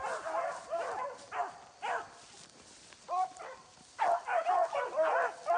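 Beagles baying while running a rabbit's scent trail: repeated rising-and-falling howling cries from several hounds, overlapping. The cries thin out for a couple of seconds midway, then come back louder and thicker near the end.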